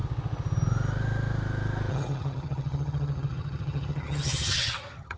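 Motorcycle engine running with a steady low pulsing beat, which cuts off abruptly about four and a half seconds in. A short hiss comes just before it stops.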